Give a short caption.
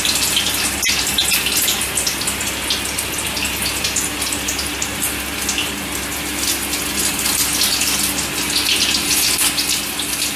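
Battered paneer bajji deep-frying in hot oil: a steady crackling sizzle.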